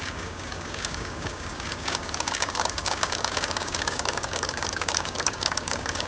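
Group of people applauding, the clapping starting about two seconds in and building to a dense patter, over a steady low hum.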